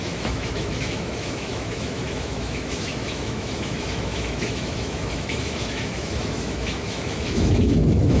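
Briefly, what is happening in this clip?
Heavy rain pouring steadily.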